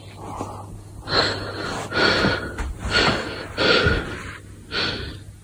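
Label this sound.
breathing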